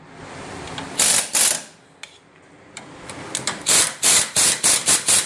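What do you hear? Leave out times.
Power impact wrench tightening the upper and lower ball joint nuts of a John Deere Gator's front suspension in short rattling bursts.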